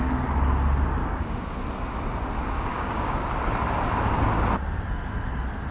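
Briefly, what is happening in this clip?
Outdoor street ambience of road traffic: a steady noisy hiss over a low rumble.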